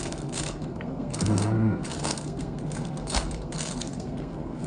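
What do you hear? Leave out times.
Crinkling and crackling of the plastic wrapping on packaged rice balls as they are handled, in short irregular crackles.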